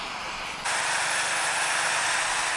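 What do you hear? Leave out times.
Model gas turbine and main rotor of a large RC Bell 206 JetRanger helicopter running, a steady rush with a high thin whine.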